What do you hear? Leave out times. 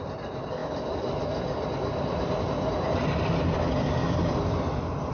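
A train.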